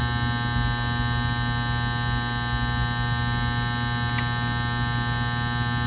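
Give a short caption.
Magnetic ballast for a 400 W pulse-start metal halide lamp humming steadily, a mains hum with many overtones, while the lamp is still warming up. A few faint ticks are heard.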